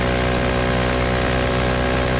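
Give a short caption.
Motorcycle engine running while riding.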